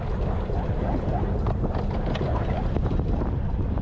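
15-inch gauge steam locomotive River Mite running along the line, heard from on board: a steady low rumble with frequent short clicks and knocks, and wind buffeting the microphone.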